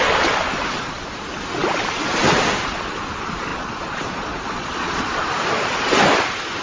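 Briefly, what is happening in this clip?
Sea waves washing in on a shore.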